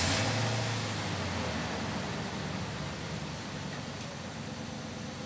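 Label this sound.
car engine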